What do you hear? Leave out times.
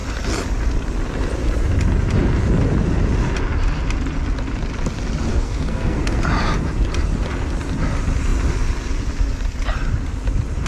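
Wind rushing over the helmet- or body-mounted action-camera microphone and mountain bike tyres rolling over a dirt trail at speed, a steady rumbling noise.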